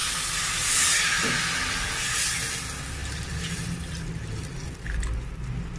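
Coconut milk poured from a bowl into a hot pan of sautéed onions and pork: the liquid hisses and sizzles as it hits the hot fat, dying down after about three seconds.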